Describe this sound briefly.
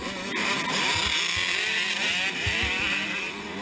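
A pack of dirt bikes revving hard and pulling away off a race start, several engines rising and falling in pitch as they shift, among them the rider's own big-bore KTM 85 SX two-stroke, with scattered low thumps from bumps and wind on the helmet camera.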